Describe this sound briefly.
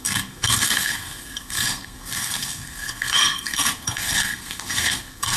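Metal spoon stirring cocoa cereal balls coated in melted white chocolate in a glass bowl.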